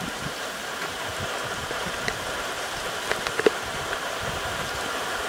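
Steady hiss of rain falling on tea bushes, with a few sharp drips ticking close by, the loudest about three and a half seconds in.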